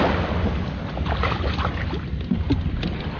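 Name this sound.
waves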